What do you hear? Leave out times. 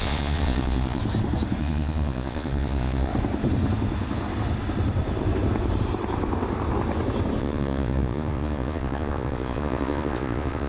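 Firefighting helicopter with a water bucket on a long line flying over, its rotor beating steadily and fast.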